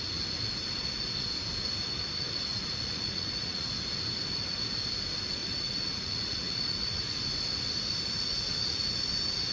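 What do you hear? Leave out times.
Steady, high-pitched drone of a jungle insect chorus, with a low, even rushing noise underneath.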